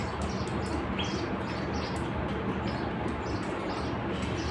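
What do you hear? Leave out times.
Domestic canaries in a wire cage giving short, scattered chirps over a steady background hum.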